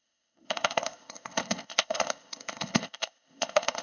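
Computer keyboard typing: quick runs of key clicks in several bursts with short pauses between them, starting about half a second in.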